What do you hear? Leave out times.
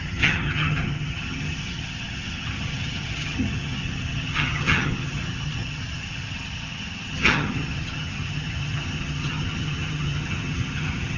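Amphibious excavator's diesel engine running with a steady drone while its pontoon tracks crawl over a concrete bank, with occasional clanks and knocks from the track cleats.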